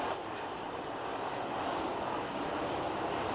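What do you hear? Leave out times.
A field of Hoosier Stock race cars running on a dirt oval, their engines a loud steady mass of sound whose pitch rises and falls as the cars accelerate and lift through the turns.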